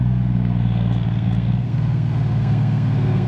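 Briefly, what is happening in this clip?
Diesel engine of a loaded Isuzu six-wheel dump truck pulling away.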